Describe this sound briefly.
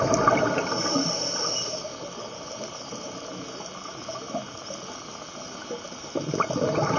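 Scuba regulator breathing heard underwater.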